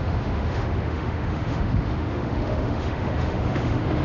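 Steady low outdoor background rumble, with a faint knock about two seconds in.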